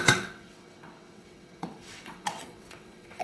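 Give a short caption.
Kitchen clatter of hard items knocking.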